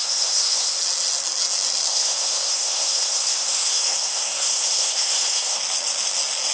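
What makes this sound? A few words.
welding arc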